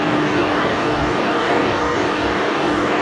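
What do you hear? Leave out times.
Collet BFf100 horizontal boring machine running steadily, a continuous mechanical hum with a steady whine from its drive.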